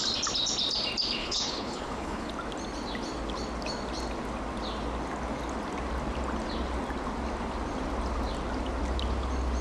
At this point, beneath the road there is a stream flowing during the wet season. Stressed cars and busy people passing by over, only rats & birds take the time to rest on the peaceful chants of the water going down to the sea.